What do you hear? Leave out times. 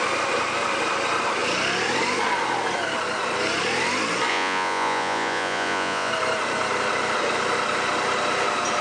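Sachs KM48 single-rotor Wankel engine, newly rebuilt, running steadily on a test stand.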